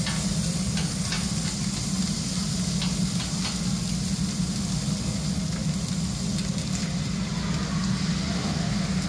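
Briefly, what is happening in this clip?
Food frying on a hot steel griddle, a steady sizzle, with scattered clicks and scrapes of metal scrapers and a spoon against the plate. A steady low hum runs underneath.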